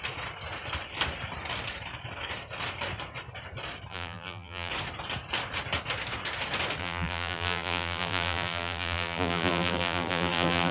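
Rain coming in: scattered raindrops tapping irregularly on nearby surfaces, growing thicker until a steady rain hiss builds and gets louder about nine seconds in.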